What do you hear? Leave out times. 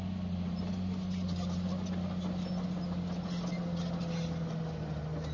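Komatsu D51PX crawler bulldozer's diesel engine running under load as it pushes soil and rock, its pitch rising and falling as the engine speed changes.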